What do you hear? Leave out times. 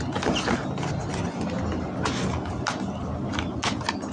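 Cardboard phone packaging being handled: the box sleeve slid off and the inner box opened, with scattered light clicks, taps and rustles of card.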